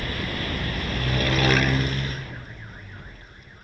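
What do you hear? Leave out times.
Steady rush of wind and road noise on a vehicle-mounted action camera's microphone while travelling.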